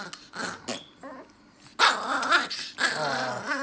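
Dogs growling and barking at each other, loudest in two bouts in the second half.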